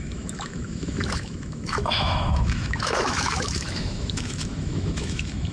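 Water sloshing and lapping, with two short splashes about one and a half and two and a half seconds in.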